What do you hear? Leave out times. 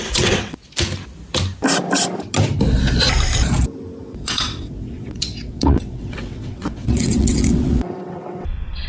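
Kitchen prep handling: small ceramic dishes set down on a bamboo cutting board and a spoon against a bowl, giving scattered sharp clinks and taps between stretches of soft rubbing and shuffling.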